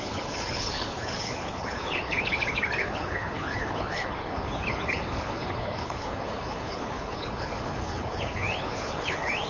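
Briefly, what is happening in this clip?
Steady background noise with small birds chirping in short repeated bursts now and then, and a faint high steady tone like insects buzzing.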